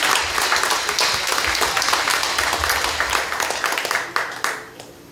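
Guests clapping by hand in applause, dense at first and dying away near the end.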